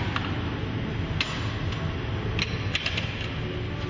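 Steady low hum of the glassworks' furnaces and blowers, with several sharp metallic clicks and clinks as a steel oven door and metal tools are handled.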